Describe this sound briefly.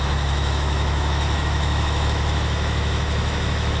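Diesel engine of a 1984 Peterbilt 362 cabover truck running under way at low speed, with a steady high whine over the engine note.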